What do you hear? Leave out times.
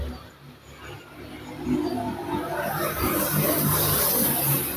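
A woman crying.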